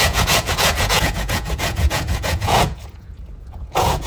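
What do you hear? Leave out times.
Zucchini grated by hand on the fine side of a stainless steel box grater: quick rasping strokes in two runs, with a short pause between them. Before that, a couple of brief handling noises.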